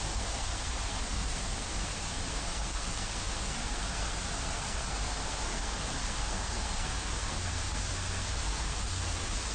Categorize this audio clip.
Soundscapes > Nature